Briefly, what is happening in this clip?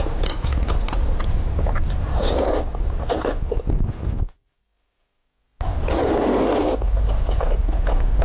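Close-miked slurping and wet chewing of thick sweet potato noodles (hot and sour noodles) in chili broth: repeated short slurps with chewing between, over a steady low hum.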